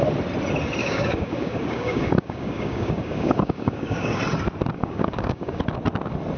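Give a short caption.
Wind buffeting and road noise from a moving vehicle, with a steady, slightly wavering engine drone.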